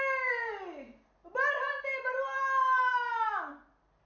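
A woman's voice giving two long, high shouts, each falling in pitch as it trails off. It is an acted, drawn-out cry of a character calling out.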